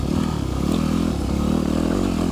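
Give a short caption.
Yamaha YZ250F's 250 cc four-stroke single-cylinder engine running on a trail ride, its revs rising and falling over and over.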